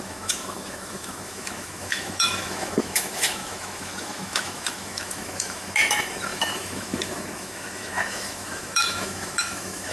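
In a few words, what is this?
spoon and bowl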